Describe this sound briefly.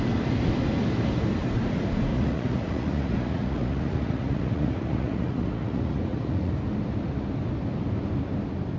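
PKP Intercity passenger train passing close by, its wheels rumbling steadily on the rails.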